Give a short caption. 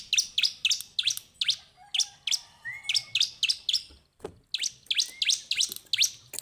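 Bar-winged prinia (ciblek) singing.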